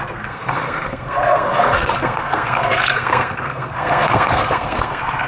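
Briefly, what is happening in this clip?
Grapevine leaves rustling and grape bunches being handled close by during hand-picking, with scattered sharp clicks and knocks.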